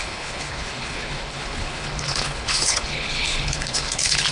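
Hockey trading cards being flicked through by hand, light scattered clicks growing more frequent, then a foil card pack crinkling in the hand near the end.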